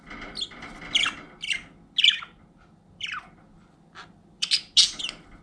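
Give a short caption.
Pet budgerigars chattering.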